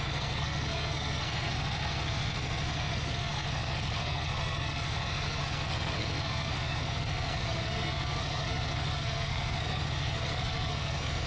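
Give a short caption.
Vertical band sawmill running steadily while a long mahogany log is fed through its blade: an even low hum with a constant hiss over it.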